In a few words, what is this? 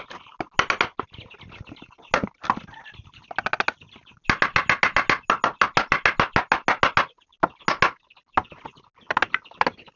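hammer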